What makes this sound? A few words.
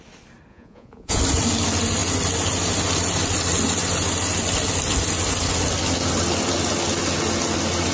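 water tap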